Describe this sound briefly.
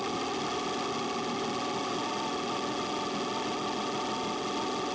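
1976 Mercury inline-six two-stroke outboard, cowling off, running steadily at an even speed.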